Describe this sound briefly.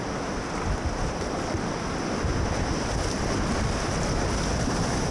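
Rushing whitewater of river rapids around a kayak, with paddle splashes and wind buffeting the microphone.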